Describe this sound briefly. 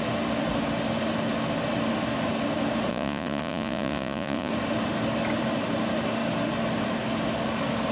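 Steady mechanical hum with a constant low tone, unchanging throughout, with a few faint clicks.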